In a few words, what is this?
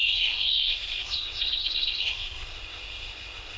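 songbird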